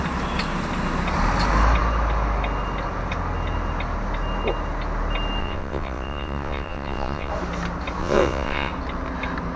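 Volvo FMX truck's diesel engine running low and steady while it reverses, with its reversing alarm giving short beeps at one pitch, about one every 0.6 seconds, for several seconds in the middle.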